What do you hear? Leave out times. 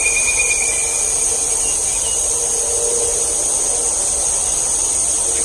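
Steady high-pitched chorus of crickets and other insects.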